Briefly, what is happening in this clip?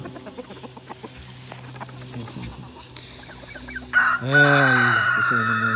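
Poultry calling: soft clucking.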